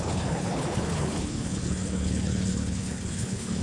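Motor vehicle engine running steadily, a low hum at a constant pitch that stands out more clearly about one and a half seconds in, when a rustling hiss above it drops away.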